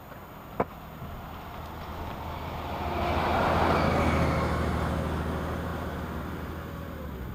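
A motor vehicle passing by: its engine and tyre noise swells to a peak about halfway through, then fades away. A single sharp click sounds about half a second in.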